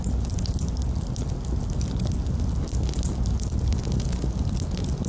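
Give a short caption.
Open wood campfire burning on the ground: frequent irregular sharp crackles and pops over a low steady rumble.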